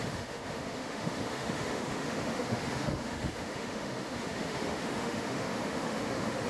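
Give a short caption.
Floodwater rushing over a low causeway, a loud steady rush of churning water.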